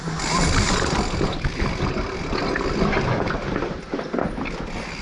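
Mountain bike riding down a rocky trail: a dense run of knocks and rattles as the tyres and frame clatter over loose stones, over a steady rush of riding noise.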